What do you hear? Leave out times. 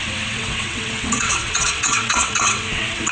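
Macaroni and a freshly poured egg mixture sizzling steadily in a Teflon frying pan.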